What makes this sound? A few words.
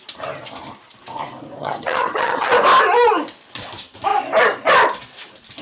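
dog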